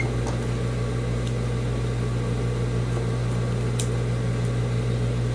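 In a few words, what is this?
sewing machine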